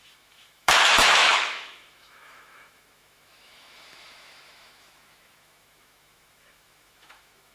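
Two .22 sport-pistol shots about a third of a second apart, about a second in, one from each of the two finalists firing on the same rapid-fire exposure, with a short echo in the range hall.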